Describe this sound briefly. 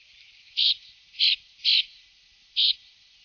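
Bramblings calling.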